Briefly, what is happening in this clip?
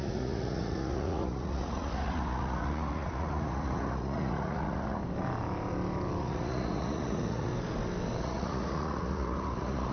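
KTM motorcycle engine running under throttle while riding, its note rising and falling with the throttle, over wind noise.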